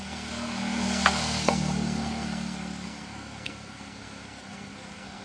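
A motor vehicle passing by: a low engine hum that swells over about a second and a half, then fades away over the next second or two.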